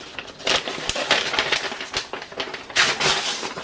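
Rustling and light clicks of things being handled, in several short bursts, the loudest about three seconds in.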